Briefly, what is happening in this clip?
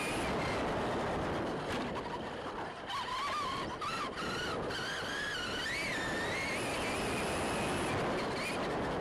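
Electric RC short course truck running flat out, its motor and gearing whining up and down in pitch with the throttle through each straight and corner. Loud rushing wind and dirt noise from the camera on the truck lie under the whine.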